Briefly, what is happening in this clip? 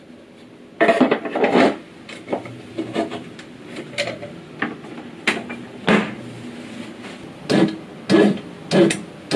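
Bread machine kneading: a clunk.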